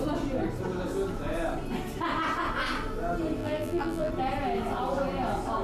Linz, Österreich - hilde's treff
hilde's treff, rudolfstr. 24, 4040 linz